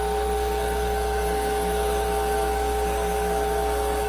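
Steady electrical mains hum with several steady tones held at an even level.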